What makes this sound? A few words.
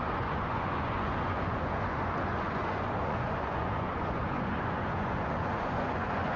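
road traffic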